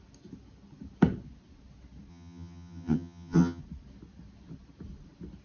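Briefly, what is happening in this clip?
Screwdriver turning screws into the plastic handle of a curling iron.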